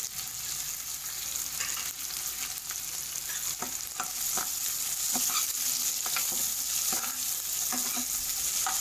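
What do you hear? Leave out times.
Chopped onions frying in butter in a metal pot, a steady sizzle throughout.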